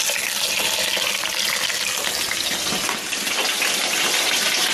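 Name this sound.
frying steak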